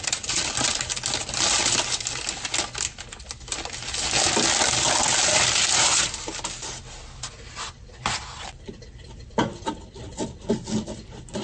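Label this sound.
handling noise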